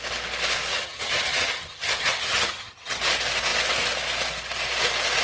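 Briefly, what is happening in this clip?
Rustling and crinkling of a trading-card box's packaging and cards being handled and opened, in uneven stretches with brief breaks.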